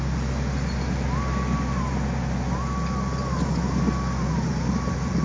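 Emergency vehicle siren repeatedly rising, holding and falling in pitch, starting about a second in, over a steady low rumble of passing road traffic.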